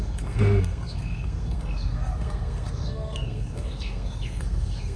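Small birds chirping again and again over a steady low outdoor rumble, with one brief loud voice-like sound just under a second in.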